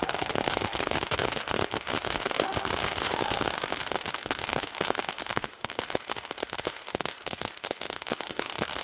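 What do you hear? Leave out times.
Ground fountain fireworks spraying sparks with a dense, rapid crackle.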